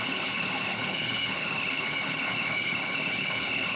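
Ryobi P251 brushless hammer drill in drill mode, speed 2, driving a spade bit down through a wooden beam under load, its motor running with a loud, steady whine.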